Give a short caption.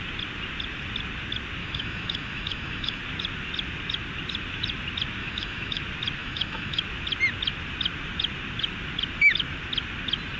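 Osprey calling faintly.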